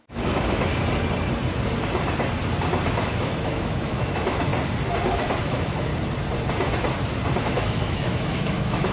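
Passenger train rolling through a level crossing: a loud, steady rumble of the train passing, starting abruptly about half a second in.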